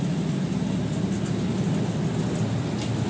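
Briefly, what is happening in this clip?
Aquarium filter running, a steady low rush and bubbling of circulating water.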